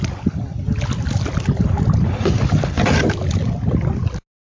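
Kayak on open water: water lapping at the plastic hull and wind rumbling on the microphone, with a short louder splash about three seconds in. The sound cuts off abruptly near the end.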